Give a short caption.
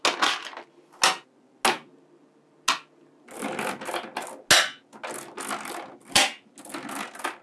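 Small neodymium magnetic balls clicking and snapping together as sheets of them are pressed, joined and folded by hand: sharp single clicks at irregular intervals between stretches of softer rattling as the balls shift against each other.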